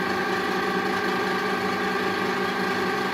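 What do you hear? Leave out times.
Milling machine running with a car engine flywheel spinning on its spindle: a steady whine of motor and gears.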